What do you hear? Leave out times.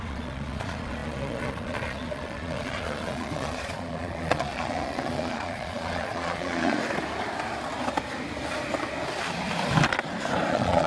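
Skateboard wheels rolling on concrete, with occasional sharp clacks of the board striking the ground.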